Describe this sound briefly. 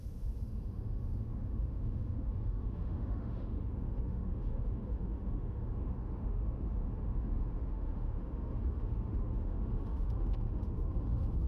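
Car driving, heard from inside the cabin.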